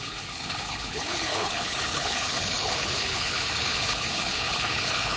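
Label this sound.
firework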